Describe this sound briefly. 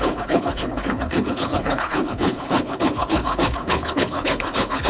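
Hand scraper blade scraping old foam insulation and adhesive off a van's sheet-metal floor in rapid, repeated rasping strokes.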